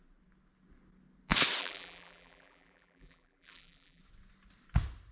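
Two gunshots about three and a half seconds apart, the first echoing away over about a second and a half.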